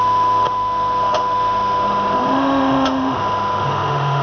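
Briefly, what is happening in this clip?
Steady 1 kHz test tone over hiss from a Cobra 29 LX CB radio's receiver, demodulated from a weak AM test signal during a receive-sensitivity (SINAD) check.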